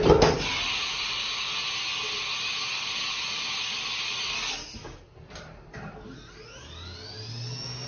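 Automatic tool change on a Haas CNC vertical mill. A sharp clunk is followed by a steady hiss for about four seconds, then a few clicks and knocks as the tool carousel swaps the face mill for an end mill. Near the end the spindle spins up with a rising whine that levels off into a steady tone.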